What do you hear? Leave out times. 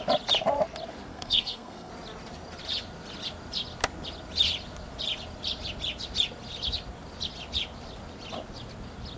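Small birds chirping in quick, short, high notes throughout.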